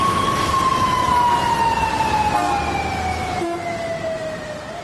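A siren wailing in one slow sweep: the pitch rises briefly, then falls gradually over several seconds, with a noisy rumble beneath. It fades out near the end.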